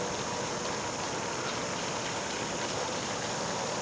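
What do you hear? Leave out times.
Steady, even high hiss of an insect chorus rising from the summer woodland below.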